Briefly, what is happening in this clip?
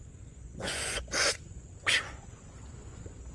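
A shaman blowing hard through his lips onto a patient's head in a ritual cleansing blow.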